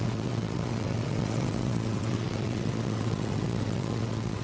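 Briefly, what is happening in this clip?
Light propeller aircraft's engine droning steadily, heard from inside the cabin on approach to land.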